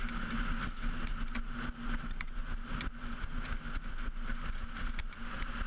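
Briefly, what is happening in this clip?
A bobsleigh running down an ice track: a steady noise of the runners on the ice.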